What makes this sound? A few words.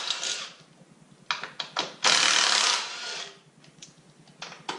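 power drill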